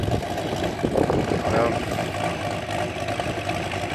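Seidel 250-7 B seven-cylinder radial model-aircraft engine idling steadily on the ground, turning a large wooden propeller.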